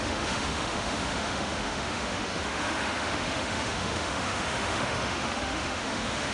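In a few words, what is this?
surf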